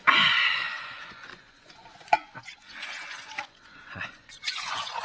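Liquid poured from a pottery jug into cups in three goes. The first pour starts suddenly and is the loudest. There is one sharp knock about halfway through.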